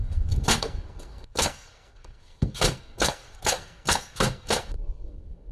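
Pneumatic framing nailer firing nails into lumber: a pair of sharp shots, a single one, then a quick run of six about every half second.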